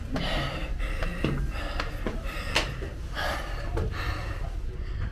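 A person breathing hard and fast while climbing a steep, narrow stone stairway, a quick heavy breath roughly every half second, close in a small enclosed stairwell.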